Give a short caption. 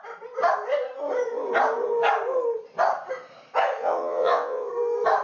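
Beagle-type hound howling and baying. A wavering howl comes first.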